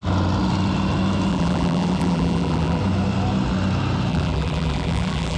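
Monster truck engine running steadily at a low, even pitch, cutting in after a split-second gap at the start.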